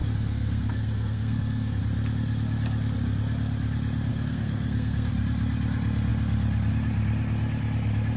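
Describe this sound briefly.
Honda CB1100's air-cooled inline-four idling steadily through an aftermarket Yoshimura R77 full-carbon slip-on exhaust.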